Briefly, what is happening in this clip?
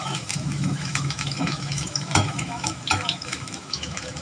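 Onion pakoras deep-frying in hot mustard oil in a wok: a steady crackling sizzle with many small pops.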